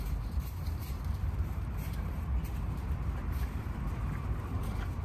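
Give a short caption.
Steady low outdoor rumble.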